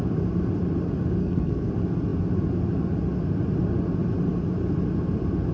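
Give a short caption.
Steady low roar of a jet airliner's cabin on approach: engine and airflow noise heard from a seat over the wing.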